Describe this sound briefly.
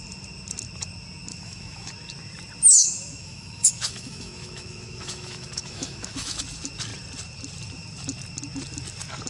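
Dry leaf litter crackling and ticking as long-tailed macaques shift and pick through it, over a steady high-pitched whine.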